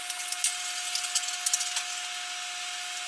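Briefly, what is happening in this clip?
A faint steady hum with scattered light clicks and ticks.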